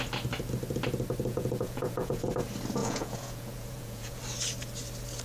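Trading cards being handled and thumbed through by hand, a rapid run of soft paper ticks and flicks for about two and a half seconds, loudest near the end, then a few more a moment later.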